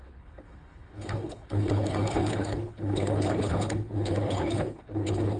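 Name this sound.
sewing machine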